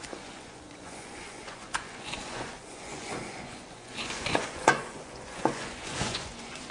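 Fried breaded chicken cutlets being picked off paper towel and laid in a metal roasting pan: faint rustling with several light taps, the sharpest about two seconds in and about five seconds in.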